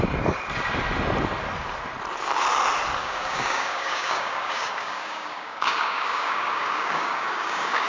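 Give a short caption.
Ice hockey being played on a rink: steady scraping of skate blades on the ice.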